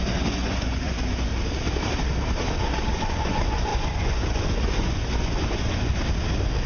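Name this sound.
freight train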